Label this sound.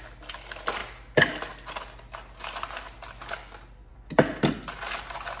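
ice cubes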